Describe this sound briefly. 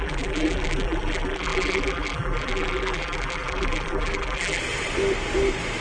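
Sovol SV01 Pro 3D printer running a print: a steady whir from its cooling fans, with a few faint, short motor tones from the moving print head.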